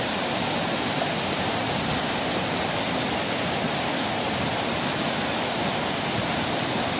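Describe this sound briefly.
Steady, even rush of flowing water, like a mountain stream or river running close by.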